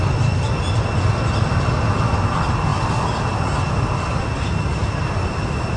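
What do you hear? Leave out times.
A steady low outdoor rumble, with a faint, steady high-pitched whine above it.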